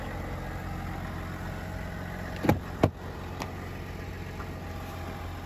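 2021 GMC Sierra's Duramax turbodiesel idling steadily after a remote start. About two and a half seconds in come two sharp clicks close together and a lighter one a moment later, fitting the driver's door being unlatched and opened.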